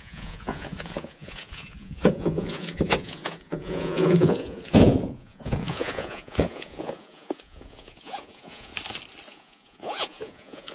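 Fishing gear and bags being handled and packed by hand: rustling, clinks and scattered knocks, with a louder thump about four and a half seconds in.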